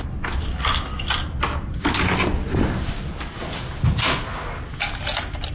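Hotel room door being unlocked with a key card and opened: the lock and lever handle click and rattle several times, with a single low thud from the door about three and a half seconds in.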